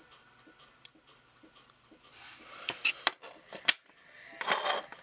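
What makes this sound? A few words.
card reader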